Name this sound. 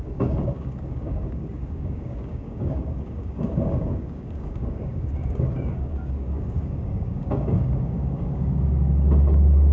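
diesel train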